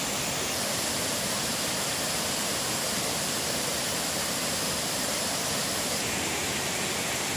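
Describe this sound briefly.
Water rushing steadily over the rock ledges and cascades of a small forest waterfall. The sound is loud and even.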